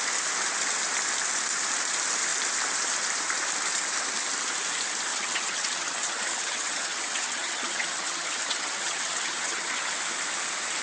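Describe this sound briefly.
Heavy rain pouring steadily onto leaves and muddy ground, a dense even hiss with fine drop ticks.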